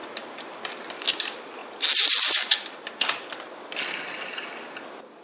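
Hard plastic toy building parts clicking and clattering as a wheel is fitted to the toy truck and turned with a plastic screwdriver. The loudest part is a short, dense clatter about one and a half seconds in, with scattered single clicks before and after it.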